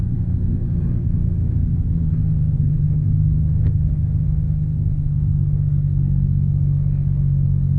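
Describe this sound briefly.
Nissan Skyline R32 GT-R's 2.6-litre twin-turbo straight-six running at low, steady revs, heard from inside the cabin while driving slowly.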